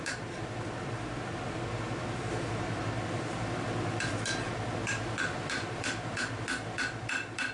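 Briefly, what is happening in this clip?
Hand hammer striking hot steel bar stock on the horn of an anvil, bending it into the curve of an S-hook.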